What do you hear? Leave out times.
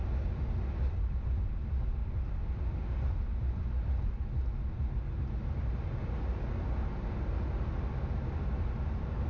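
Steady low road and engine rumble of a car driving in freeway traffic, heard from inside the car's cabin, with no distinct events.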